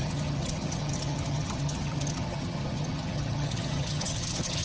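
Hot oil sizzling and crackling steadily as a gol gappa (pani puri) dough disc deep-fries and puffs up into a hollow ball, with a sharper pop near the end over a steady low hum.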